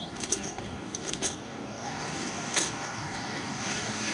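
Twin motors of a radio-control Twin Otter floatplane model running up for a takeoff run on water: a steady tone comes in about two seconds in, rises briefly and then holds. A few sharp clicks sound over it.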